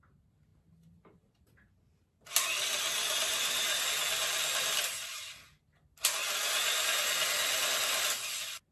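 Electric cut-pile rug tufting gun, its needle mechanism driven by a drill motor, run twice in the air on its slowest setting. Each run lasts about three seconds, starting sharply, running steadily and dying away, with a short gap between the two.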